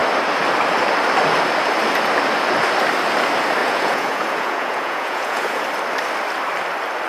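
Sea waves washing against a rocky shore: a steady, even rushing noise with no distinct breaks, easing slightly toward the end.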